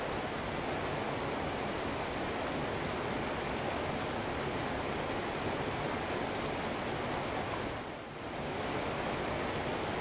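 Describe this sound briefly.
Steady rain falling, an even dense hiss with no single drops standing out.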